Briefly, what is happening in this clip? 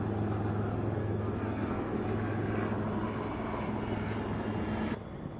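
Steady engine drone on an airfield flight line, with a constant low hum over a rushing noise.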